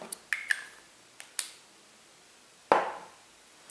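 Lips pressed together and parted after applying lipstick, making a few short, moist clicks in the first second and a half, then one louder, sharper smack just before three seconds.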